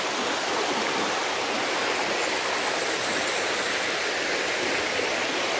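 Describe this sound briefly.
Steady, even rushing hiss of tropical forest ambience.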